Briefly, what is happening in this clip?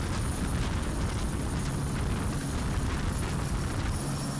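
Turbine helicopter hovering low overhead with a load on its sling line: a steady rotor beat and rushing downwash noise, with a thin, high, steady whine above.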